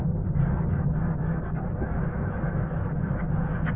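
Steady low background hum with a few faint clicks of a plastic spoon in a foam food tray, one just before the end.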